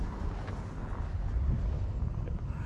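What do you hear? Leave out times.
Low, steady rumble of a Jeep Grand Cherokee's engine working through deep snow, mixed with wind buffeting the microphone.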